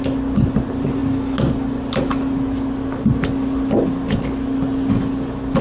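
Irregular sharp clicks and small snaps of an LED bulb's glued plastic cover being pried and picked at with a chisel while the bulb is gripped in pliers. About a dozen clicks come at uneven intervals, and the loudest is about a second in.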